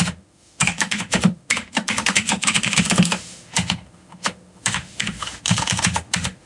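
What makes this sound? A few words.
keyboard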